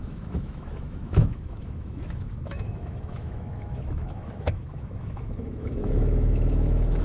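Boat-deck knocks, twice, over wind and water noise. About six seconds in, the bow-mounted electric trolling motor runs as a low steady hum for over a second, then stops.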